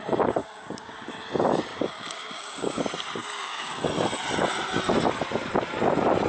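Radio-controlled speedboat running at high speed: a thin, high motor whine that wavers slightly in pitch, overlaid by irregular loud rushing bursts from the hull and spray on the water.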